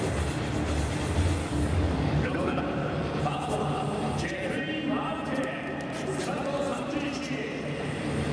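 Ballpark ambience: indistinct voices over a steady, dense din that never drops away.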